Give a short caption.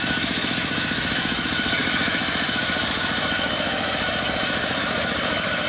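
Single-cylinder diesel engine of a two-wheel walking tractor running steadily under load as it drags a harrow through flooded paddy mud.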